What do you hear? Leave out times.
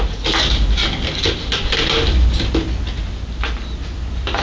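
Goffin's cockatoo picking and tearing at a frayed fibre-and-rope toy with her beak: irregular dry crackles and clicks.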